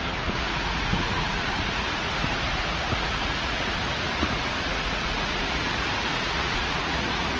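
Steady rushing of Tvindefossen, a 152 m waterfall cascading down a rock face, an even roar that holds constant throughout.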